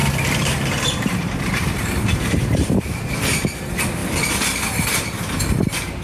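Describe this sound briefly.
Street traffic.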